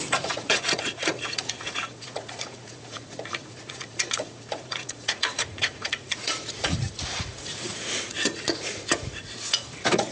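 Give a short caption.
Irregular metal clicks, taps and knocks as a replacement alternator is handled and worked onto its mounting ears by hand, with a low steady hum underneath.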